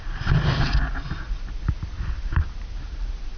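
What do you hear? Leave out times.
Wind buffeting the microphone.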